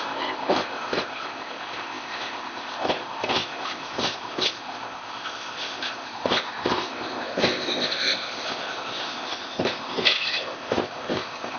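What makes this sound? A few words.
passenger train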